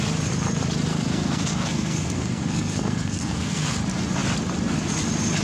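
Steady low rumble of wind buffeting the microphone, with scattered crackles of dry leaves underfoot.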